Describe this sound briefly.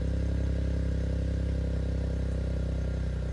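2023 Toyota GR Corolla's turbocharged 1.6-litre three-cylinder engine cold-starting through its triple-outlet exhaust.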